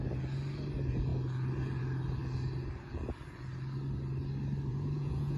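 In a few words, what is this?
tractor engine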